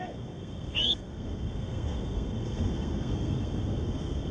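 Ocean surf washing against a rock jetty, with wind buffeting the microphone. The wash swells a little about a second in. A brief high-pitched rising chirp about half a second in is the loudest sound.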